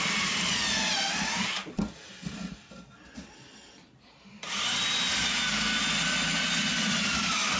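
Cordless drill running into wooden 2x4 framing in two long runs, the second longer, with a short pause and a click between them. The motor's pitch wavers and dips as it loads up in the wood. The user suspects the bits are worn and need replacing.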